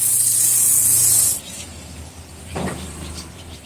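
A cobbler's electric sanding drum grinding a rubber shoe sole, a steady high hiss over the motor's hum. The grinding stops about one and a half seconds in, and the motor hums on more quietly as it winds down.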